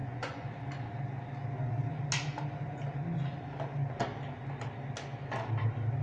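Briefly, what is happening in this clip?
Sharp plastic clicks and knocks, about five at irregular moments, as the round bottom cover of an Ariston electric water heater is handled and fitted with a screwdriver, over a steady low hum.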